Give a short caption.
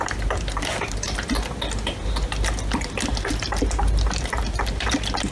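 Fingertips and nails tapping on a plastic water bottle and a drinking glass.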